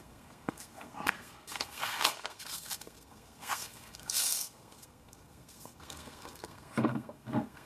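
Handling noise of a portable carpet extractor being set up: scattered plastic knocks, scrapes and rustles as its tanks are lifted and moved, with a brief rushing hiss about four and a half seconds in.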